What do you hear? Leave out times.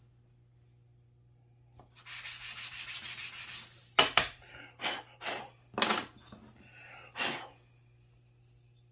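Wooden pine puzzle pieces being hand-sanded on a flat sheet of 220-grit sandpaper.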